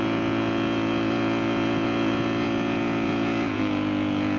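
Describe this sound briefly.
Small 35 cc four-stroke engine of a lightweight motorcycle running steadily.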